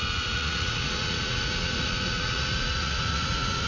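FPV quadcopter's electric motors and propellers whining steadily as it flies, several tones held together, gently shifting in pitch, over a low rumble of wind on the on-board GoPro microphone.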